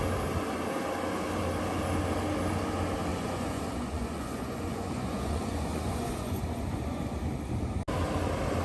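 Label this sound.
engine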